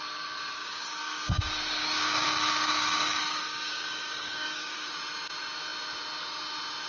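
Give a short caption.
Cordless Bissell Pet Stain Eraser spot cleaner's motor running with a steady, high whine.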